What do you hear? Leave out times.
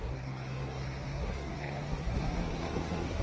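Motorcycle engine running under steady throttle, its note rising slowly as it gains speed.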